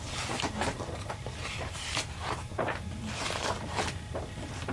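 Pages of a comic book being turned by hand: a run of short, irregular paper rustles and flicks.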